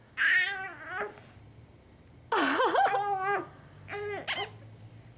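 Four-month-old baby's high, wavering squeals in four short bouts, the loudest about two and a half seconds in.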